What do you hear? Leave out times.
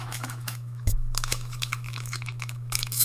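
A foil trading-card booster pack torn open by hand.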